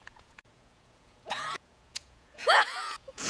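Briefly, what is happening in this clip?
Teenagers laughing and shrieking in several short bursts.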